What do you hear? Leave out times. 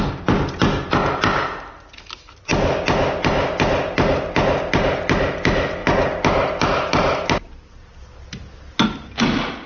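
Hammer striking the rusty steel rear chassis of a Toyota Hilux, knocking off rust scale and flaky paint.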